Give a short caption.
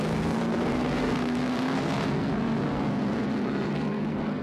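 Several Super Stock race car engines running together at speed, a steady overlapping drone with pitches that drift slightly.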